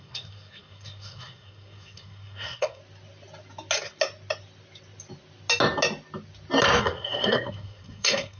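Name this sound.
glass containers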